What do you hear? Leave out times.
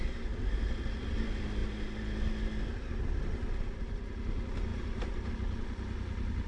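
Triumph Tiger 955i's three-cylinder engine running at road speed with wind noise.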